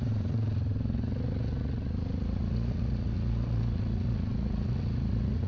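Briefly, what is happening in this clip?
ATV engine running steadily at low speed, its pitch shifting a little with the throttle.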